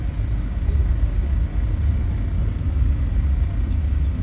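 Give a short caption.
A Slingshot ride capsule held on its launch pad: a steady low rumble with a faint steady hum.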